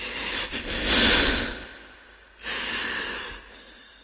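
A person's breaths, slowed down and smeared with reverb: one long, swelling breath, then a shorter one about two and a half seconds in, fading out.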